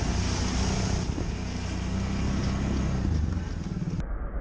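Kawasaki Brute Force ATV engine running steadily under way while towing a sled. The sound turns suddenly duller about four seconds in.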